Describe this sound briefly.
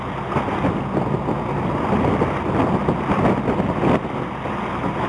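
Wind buffeting the microphone in steady gusts, with choppy sea water washing underneath.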